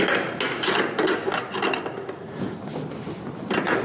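Spanners clinking and scraping against the rear axle nuts of an adult tricycle as the dome nut and locking nut are locked together: a cluster of sharp metallic clinks in the first two seconds, then a few more near the end.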